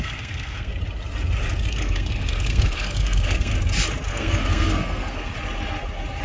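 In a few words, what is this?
heavy machinery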